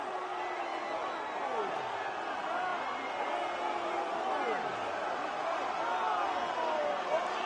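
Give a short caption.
Arena crowd yelling and cheering as a boxer is knocked down and the fight is stopped, many voices overlapping.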